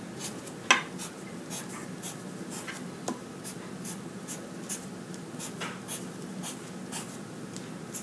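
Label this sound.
marker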